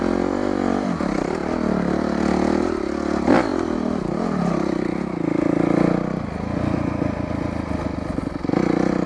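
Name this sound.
dirt bike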